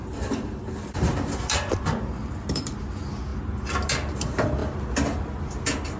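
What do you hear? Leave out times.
Scattered metallic clicks and clanks of a 1/4-inch driver and hands working a screw loose on the heating element inside a dryer's sheet-metal cabinet, over a steady low hum.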